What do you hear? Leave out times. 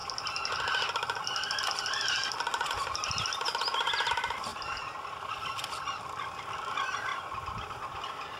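Magnificent frigatebird colony.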